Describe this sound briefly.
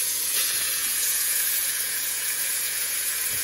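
Diced, spice-coated chicken breast frying in hot oil in a Dutch oven: a steady sizzle as the meat starts to brown.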